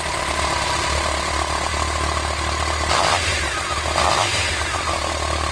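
Honda CBR1100XX Super Blackbird's inline-four engine idling through its twin mufflers, blipped twice: about three seconds in and again just after four seconds, each rev rising and then falling back to idle.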